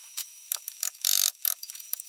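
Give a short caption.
MIG welder tack-welding a steel patch panel into a car's A-pillar.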